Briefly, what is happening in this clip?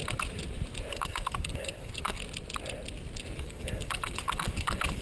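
Cyclocross bike ridden fast over bumpy dirt: irregular sharp clacks and rattles from the bike and camera mount jolting over the ground, over a steady low rumble of tyres and wind on the microphone.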